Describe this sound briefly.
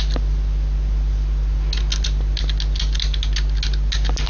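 Typing on a computer keyboard.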